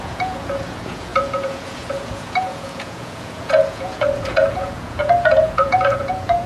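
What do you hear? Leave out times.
Bamboo wind chime clonking in the breeze.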